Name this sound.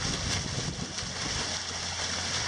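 water splashing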